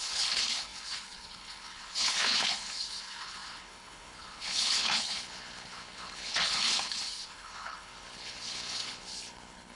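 Sewer inspection camera's push cable being fed into the drain line by hand in strokes: a rustling scrape about every two seconds, some strokes with a sharp click, as the camera advances down the pipe.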